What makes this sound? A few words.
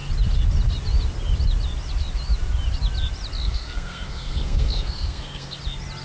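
birds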